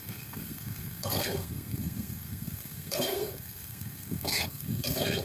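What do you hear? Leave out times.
Noodles being stir-fried in a kadai (wok).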